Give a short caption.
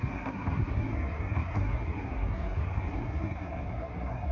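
Stadler FLIRT electric multiple unit pulling away: a steady low rumble of its wheels on the rails, with a faint whine from its traction motors that rises slowly in pitch as it gathers speed.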